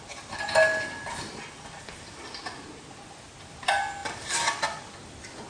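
Cable modem circuit board with metal shield cans, handled and turned over in the hands: a few light knocks and clinks, one brief ring about a second in and another cluster around four seconds in.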